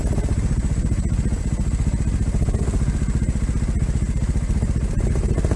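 Trials motorcycle engine idling steadily, with no revving.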